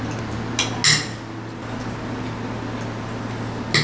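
Metal cutlery clinking against ceramic plates during a meal: three sharp clinks, the loudest about a second in and another near the end.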